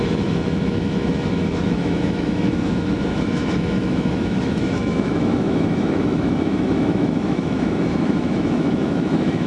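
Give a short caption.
Inside the cabin of a Boeing 737-800 on its takeoff roll, its CFM56-7B turbofans at takeoff thrust: a steady rush of engine and airflow noise with several steady whining tones.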